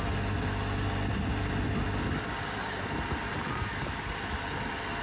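Tractor engine running steadily as it pulls the ride wagon, with a constant rush of wind and wheel noise. About two seconds in, the engine's low hum drops back and an uneven low rumble of wind buffeting the microphone takes over.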